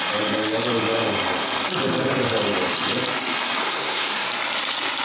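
Salon handheld shower sprayer running water onto hair over a backwash basin: a steady hiss of spraying water as dye is rinsed out.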